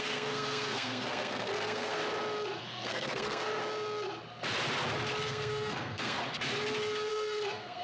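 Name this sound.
radio signal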